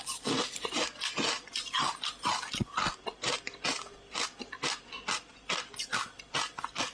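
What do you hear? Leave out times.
Hard ice being bitten and chewed close to a lapel microphone: a dense run of sharp crunching cracks.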